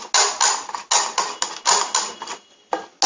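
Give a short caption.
Metal wire whisk beating thick gram-flour batter in a glass bowl, its wires clicking against the glass in quick, even strokes.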